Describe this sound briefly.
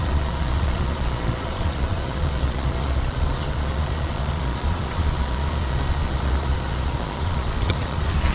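Steady low machinery hum with a faint constant whine, and a few light clicks now and then.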